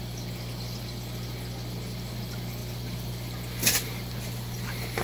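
Aquarium filtration: water trickling and bubbling over a steady low hum, with a single click about four seconds in.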